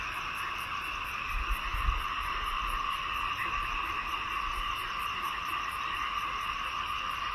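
A steady, unbroken chorus of calling creatures in the field, holding two unchanging high pitches.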